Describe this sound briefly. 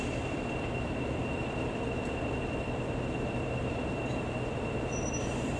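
Class 40 diesel locomotive 40106's English Electric engine working as it hauls the train away, heard from the carriage just behind it, with a steady high turbocharger whistle over the engine hum, growing gradually louder.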